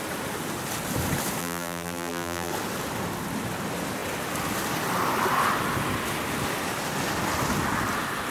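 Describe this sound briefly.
Wind and choppy waves on open water.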